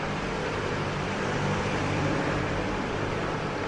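Steady background ambience: an even hiss with a low, constant hum underneath, with no distinct events.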